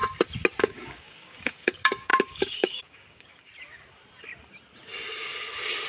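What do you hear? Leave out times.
Metal slotted ladle stirring in an aluminium pressure-cooker pot, knocking and clinking against its sides in quick runs of strikes.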